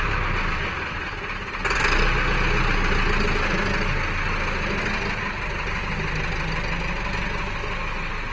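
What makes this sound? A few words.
tractor engine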